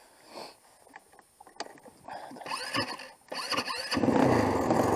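Quad bike (ATV) engine being started: some cranking and handling noise, then the engine catches about four seconds in and runs loudly.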